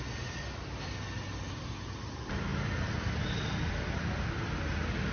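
Street traffic: scooters, motorbikes and cars running by in a steady rumble that gets louder about two and a half seconds in.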